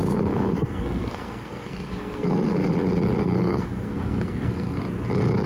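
Orange long-haired house cat purring right at the microphone: a low rumble that swells for about a second and a half, eases, and swells again, three times.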